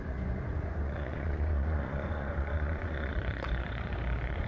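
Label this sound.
thunder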